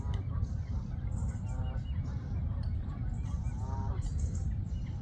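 Waterfowl calling: a string of short calls repeated several times, the loudest about three and a half seconds in, over a steady low rumble.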